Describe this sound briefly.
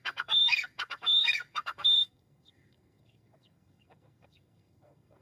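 Gray francolin calling.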